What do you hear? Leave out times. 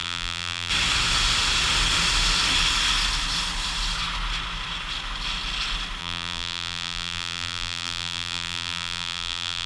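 Vehicle engine running steadily under load on a climbing road, with wind rushing over the action-camera microphone.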